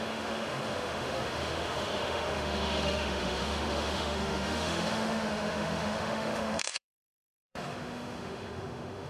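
John Deere 8320 tractor's six-cylinder diesel engine running steadily under load while pulling an eight-furrow Kverneland plough. Just past the middle the sound cuts off to silence for about a second after a sharp click, then comes back quieter.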